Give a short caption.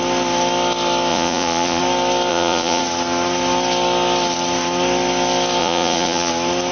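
Two-stroke brush cutter with a nylon-cord head revving up to full throttle and running steadily while cutting grass.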